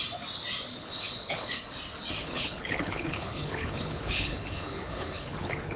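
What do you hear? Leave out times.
Metal scoops dipping into a basin of soaked glutinous rice and coconut milk and pouring it into bamboo tubes.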